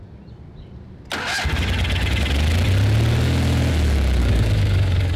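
Kohler Magnum 20 hp air-cooled twin-cylinder engine of a Simplicity Sunstar garden tractor starting: about a second in, the starter turns it over briefly and it catches almost at once. It runs a little faster for a moment, then settles into a steady idle.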